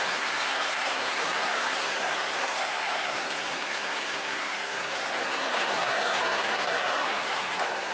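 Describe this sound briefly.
Studio audience applauding and laughing after a punchline.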